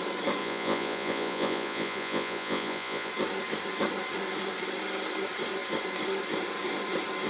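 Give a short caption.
Electric hand mixer running steadily with a constant whine, its beaters whipping cream cheese, condensed milk and whipping cream in a bowl until the mix thickens for a mousse.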